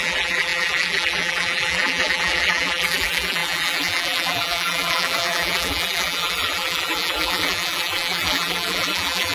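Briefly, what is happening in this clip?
Band sawmill running steadily: a constant mechanical drone with a steady high whine over it.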